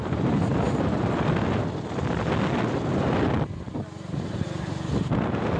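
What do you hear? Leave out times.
Wind buffeting a phone's microphone on a moving motorcycle.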